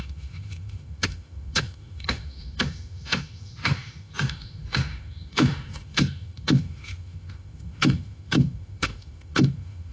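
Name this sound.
blade chopping wood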